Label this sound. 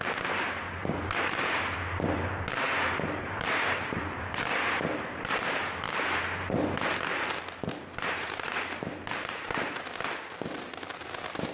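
fireworks cake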